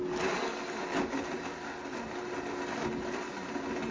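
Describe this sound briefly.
Blendtec Total Blender with a WildSide jar running, blending whole carrots, leafy greens and fruit down to a green smoothie.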